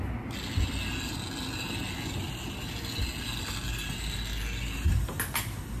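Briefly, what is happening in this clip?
Shirt fabric being pressed with a gravity-feed industrial steam iron.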